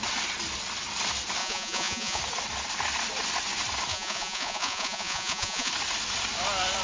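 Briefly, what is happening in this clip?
Shopping cart being towed fast over a gravel road: a steady rushing noise full of constant rattling from the cart's wheels and wire basket shaking on the rough surface.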